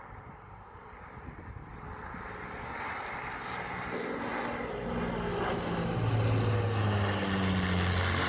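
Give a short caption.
Avro Lancaster bomber's four Rolls-Royce Merlin piston engines running as it flies past overhead.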